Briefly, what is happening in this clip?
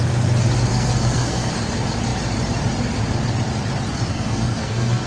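Heavy vintage military truck engines running steadily as the trucks roll past slowly, with a low hum throughout.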